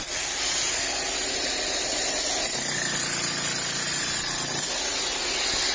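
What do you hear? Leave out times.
Electric demolition hammer breaking up a concrete slab, hammering continuously with a few brief dips in level.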